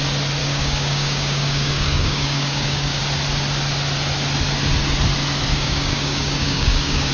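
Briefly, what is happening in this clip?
Kärcher K4 electric pressure washer running with a constant steady hum, with the hiss of its lance spraying onto a car's bodywork.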